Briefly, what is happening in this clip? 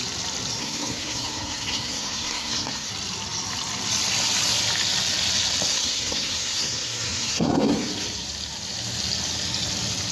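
Fish pieces dredged in flour frying in hot oil in a wok.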